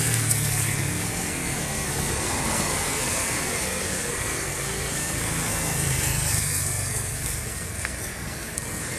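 Steady traffic noise from passing road vehicles, a low engine rumble with a hiss of tyres, rising a little about five and a half seconds in.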